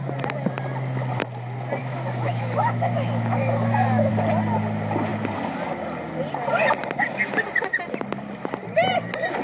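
A jet ski's engine running as it comes in toward shore, its steady hum rising a little in pitch and then cutting off about five and a half seconds in. Excited girls' voices and a shriek follow, with some splashing in the shallows.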